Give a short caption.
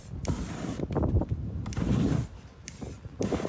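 Aerosol spray paint can hissing in many short bursts as black paint is sprayed over a paper stencil.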